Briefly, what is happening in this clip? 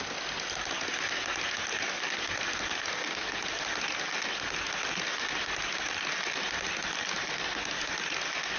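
HO scale model trains running on KATO Unitrack: a steady rattle of wheels with dense, rapid clicking over the rail joints.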